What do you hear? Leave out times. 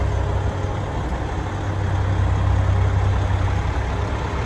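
Diesel engine of a 2014 Kenworth T660 tractor idling steadily, a continuous low hum.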